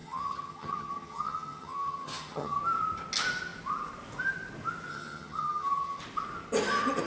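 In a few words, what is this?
whistling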